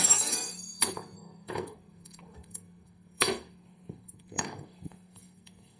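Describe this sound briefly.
Metal parts of a two-stroke motorcycle engine's gearshift mechanism being handled and fitted into the open crankcase.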